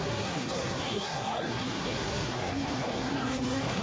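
Busy city street traffic: motorcycles and rickshaws passing, with voices all around. Vehicle horns toot, one of them held for about a second near the end.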